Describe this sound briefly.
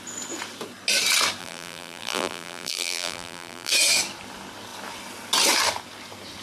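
Metal spatula scraping and knocking against a wok as chopped mustard greens are stir-fried: about a dozen irregular strokes, some in quick pairs, with short pauses between.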